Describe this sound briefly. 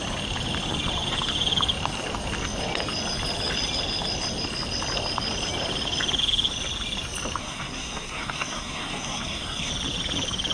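Night insect chorus.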